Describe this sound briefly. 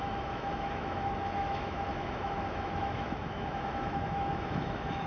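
Rumble of vessel engines close by.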